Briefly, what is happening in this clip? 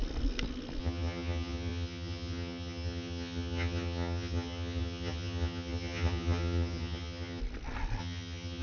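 A mountain bike riding fast along a dirt trail: continuous low tyre and wind rumble, with frequent sharp clicks and rattles from the bike over bumps.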